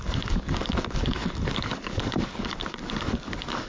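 Footsteps of a person walking outdoors: a run of irregular crunching steps and small knocks.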